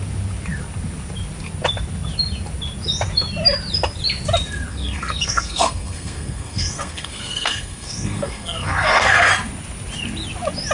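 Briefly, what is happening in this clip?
Rural yard ambience: many short bird chirps and calls, with chickens clucking, scattered through the whole stretch.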